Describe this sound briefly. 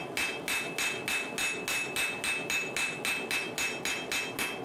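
Blacksmith's hand hammer striking the red-hot end of a 10 mm steel rod on an anvil, flattening it out for a spoon bowl.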